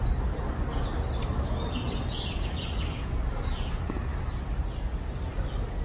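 Small birds chirping in short calls, most of them between about a half and three seconds in, over a steady low rumble.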